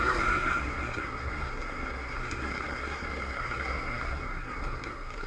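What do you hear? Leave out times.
ATV engine running under way on a dirt trail, its pitch rising and easing several times with the throttle, over a steady high whine and a low rumble.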